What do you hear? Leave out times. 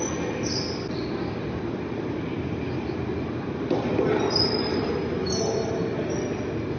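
Paddleball rally.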